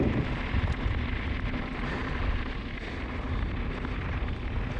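Hardtail mountain bike rolling along a gravel track: a steady noise of the tyres on gravel, mixed with wind rushing over the camera's microphone.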